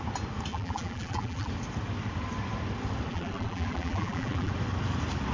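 Small dried clam shells clicking and clattering as they are scooped with a tin can and poured into a plastic bag, over a steady low rumble of street traffic.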